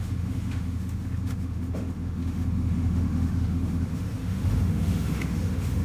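Low, steady engine rumble of a motor vehicle running, growing slightly louder over the last few seconds.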